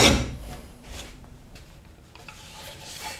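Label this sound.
hand sanding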